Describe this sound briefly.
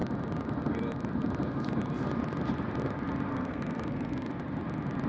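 Steady road and engine noise inside a vehicle moving at highway speed, an unbroken rumble and hiss with a faint steady whine.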